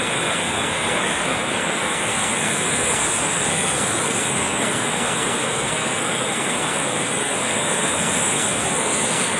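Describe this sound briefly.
Ocean surf: a steady rushing of waves breaking along a sandy shore.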